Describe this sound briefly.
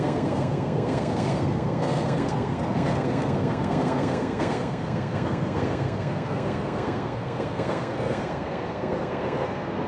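Freight train running past on an elevated line: a steady loud rush of wheels and wagons.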